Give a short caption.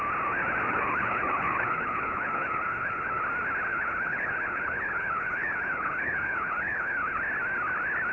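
MFSK color-picture transmission from the Shortwave Radiogram broadcast, heard through a shortwave receiver in AM: a fast-warbling tone that wanders up and down in pitch as each line of the image is sent, over background hiss.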